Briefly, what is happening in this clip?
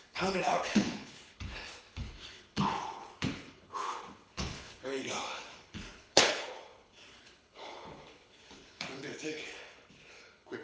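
A man breathing hard in rhythmic, voiced gasps and grunts during a bodyweight exercise, with thuds of hands and feet landing on a wooden floor.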